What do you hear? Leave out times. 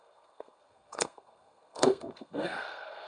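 Motorhome exterior basement compartment doors being worked by hand: a sharp click as one door shuts, a few latch clicks.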